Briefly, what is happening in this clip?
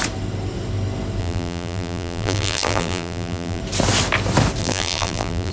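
Soft rustling and crackling of cards or paper being handled on a table, in a few short spells.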